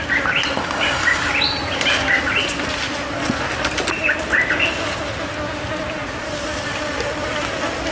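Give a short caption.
Scattered clicks and taps as hands handle a sauce-coated octopus on a plate and lay it on a wire grill.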